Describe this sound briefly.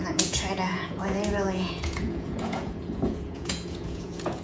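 Ceramic lid of a pottery mug clinking and scraping against the mug as it is worked loose.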